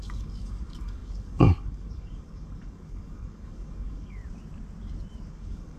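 A single short, low grunt-like sound about one and a half seconds in, over faint outdoor background with a few faint high chirps.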